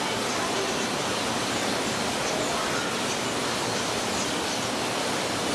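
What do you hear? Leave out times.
A steady rushing noise of flowing water, even and unbroken.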